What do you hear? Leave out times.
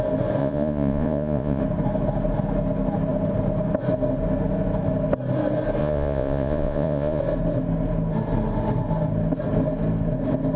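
Modified BMW S54 straight-six in an ex-Super Touring BMW race car, heard from the cockpit, running at low, steady revs while the car crawls along slowly. The car has lost all its gears through a bad electrical connection to the steering-wheel paddle shifters of its sequential gearbox.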